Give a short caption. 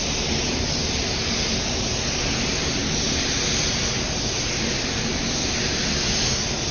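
Compressed-air paint spray gun laying down a first coat of blue basecoat, run at about 20 PSI: a steady hiss of air and atomised paint.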